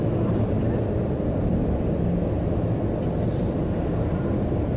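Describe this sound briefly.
Steady low rumble of outdoor city background noise.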